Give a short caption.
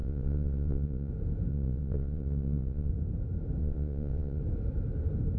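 Steady low rumble of a vehicle driving on a paved road, with wind buffeting the microphone of a camera mounted on the outside of the vehicle.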